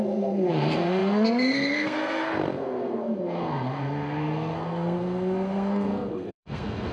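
Lotus Evora S's supercharged 3.5-litre V6 pulling away hard, its pitch rising, dropping at the shifts and climbing again through the gears. It cuts off abruptly near the end.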